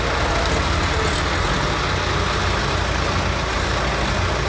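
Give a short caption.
Diesel engine of a Ford County 754 timber tractor running steadily.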